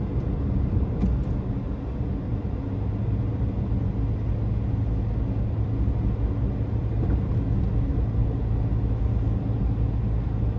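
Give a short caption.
Road noise and engine hum of a moving car heard inside the cabin: a steady low rumble from tyres and engine.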